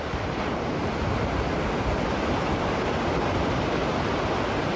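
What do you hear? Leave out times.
Ocean surf breaking and washing up a flat sandy beach.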